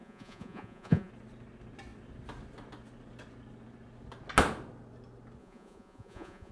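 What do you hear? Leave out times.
Refrigerator being rummaged.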